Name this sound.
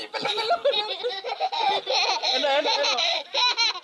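laughter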